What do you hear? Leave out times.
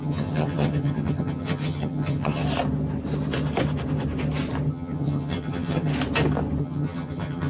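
Knife sawing through a crusty French bread loaf, with scattered crackly crunches of the crust and taps of the blade on a plastic cutting board, over a steady low hum.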